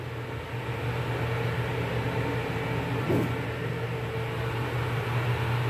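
Electrak 1 duct cleaning vacuum collector running steadily at 15 amps on its variable frequency drive, a low drone with a rush of air drawn through the steel ductwork as the dampers are being closed. A brief sound stands out about three seconds in.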